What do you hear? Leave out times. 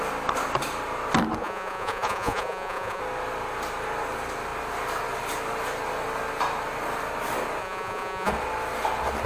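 High-pressure drain jetter running steadily with a constant hum, with scattered knocks and clatter over it as the line is jetted.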